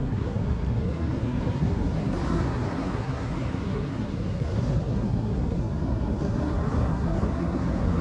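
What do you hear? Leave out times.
Ocean surf breaking steadily on a sandy beach, with wind noise on the microphone.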